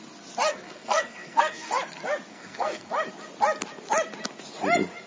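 A dog barking repeatedly in short, even barks, about two to three a second.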